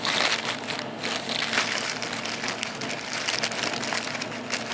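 Aluminium foil wrapping crinkling and crackling as hands handle and open it, with a plastic carrier bag rustling.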